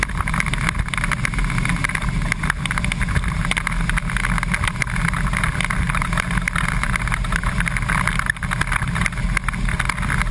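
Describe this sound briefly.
Flat-nose school bus engine running steadily under way around a dirt race track, heard from inside the cab: a loud, unbroken engine and road noise with no let-up.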